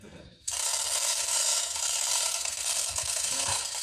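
A power machine worked on the scaffolding makes a loud, harsh rasping, grinding noise. It starts abruptly about two-thirds of a second in and cuts off just before the end.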